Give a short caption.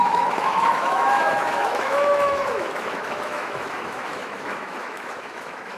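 Crowd applauding.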